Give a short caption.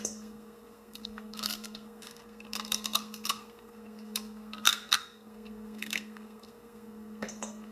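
Close-miked mukbang eating of crab and shrimp from a seafood boil: wet lip smacks, chewing and sharp clicks of shell being picked apart, over a steady low hum.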